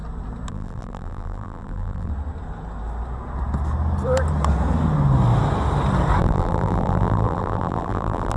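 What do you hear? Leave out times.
Street traffic noise: a steady rumble of car engines.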